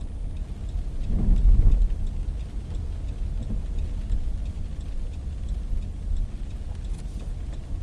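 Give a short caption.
Steady low rumble of a car's engine and tyres heard inside the cabin while driving slowly.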